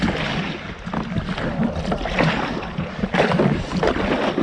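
Kayak paddle strokes splashing and dripping in shallow water as a sea kayak glides in toward a stony shore, with a louder low bump near the end.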